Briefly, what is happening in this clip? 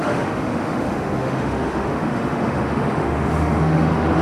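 Street traffic: a steady rumble of vehicle engines.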